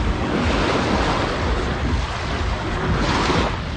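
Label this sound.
ocean waves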